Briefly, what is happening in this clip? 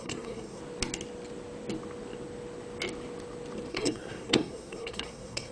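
Light, scattered metallic clicks and ticks of a hook pick working the wafers inside a cheap wafer padlock during single-pin picking, at irregular intervals, over a faint steady hum.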